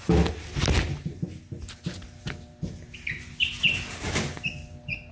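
Two loud thumps about half a second and half a second in, then scattered light knocks. Later a hen gives several short, high chirping calls, the last two about half a second apart.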